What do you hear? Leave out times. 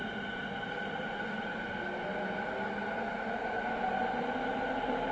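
Rinkai Line 70-000 series electric train running through a tunnel, heard from inside the car. A steady rumble of wheels on rail carries several motor whines that rise in pitch as the train gathers speed, growing louder.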